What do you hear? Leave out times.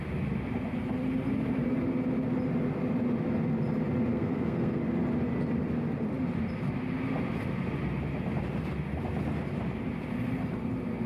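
Scania DC09 9-litre five-cylinder diesel of a Scania N230UB bus running under way, its pitch rising and falling repeatedly as it pulls through the ZF Ecomat automatic gearbox.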